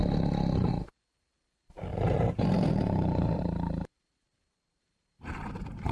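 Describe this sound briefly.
Tiger roaring in three loud bouts separated by short silences.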